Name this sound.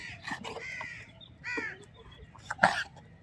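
crow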